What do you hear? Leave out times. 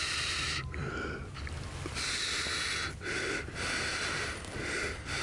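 A man breathing audibly close to the microphone.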